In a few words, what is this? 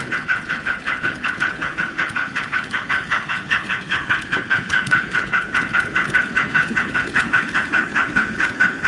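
model train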